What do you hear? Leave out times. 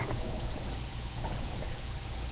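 Handling noise from a camera being picked up and moved: a few bumps and knocks.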